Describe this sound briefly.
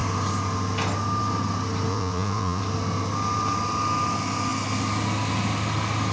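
Hitachi long-reach excavator's diesel engine running steadily under working load, with a hydraulic whine that comes and goes as the long arm digs and swings.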